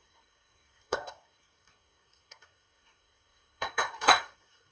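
A utensil clinking against a metal cooking pot holding chopped onions: one sharp clink with a short ring about a second in, then a quick cluster of louder knocks near the end.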